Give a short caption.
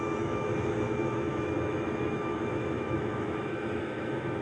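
Oneida Dust Gorilla Pro 5 hp dust collector running steadily, drawing air hard into an open 4-inch duct drop. A high steady whine runs over the rush of air while a vane anemometer is held in the pipe mouth.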